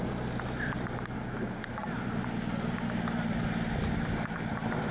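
A diesel semi truck approaching on a hail-covered highway: a steady low engine hum that grows louder in the second half over the hiss of tyres throwing slush, with wind on the microphone and scattered sharp ticks.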